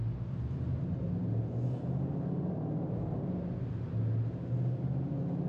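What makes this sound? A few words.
car engine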